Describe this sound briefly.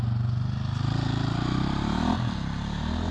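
KTM 525 single-cylinder four-stroke dirt bike engine revving as the bike pulls away.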